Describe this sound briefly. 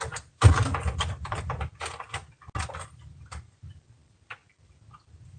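Hand screwdriver turning screws out of the plastic back of a computer monitor, with scattered clicks, scrapes and knocks from handling the monitor.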